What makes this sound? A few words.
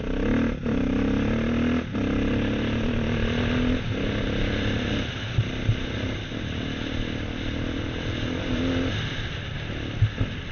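motorcycle engine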